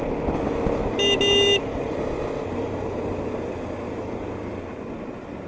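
KTM 250 Adventure's single-cylinder engine running with wind rush as the bike slows and shifts down. A horn toots twice in quick succession just over a second in.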